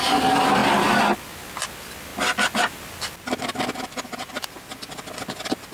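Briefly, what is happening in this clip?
Metal putty knife spreading and scraping wood filler into cracks in painted wood: a run of short, uneven scraping and rubbing strokes, with a few longer smears of the blade.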